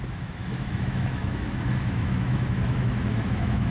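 Marker pen writing on a whiteboard, faint scratchy strokes over a steady low hum.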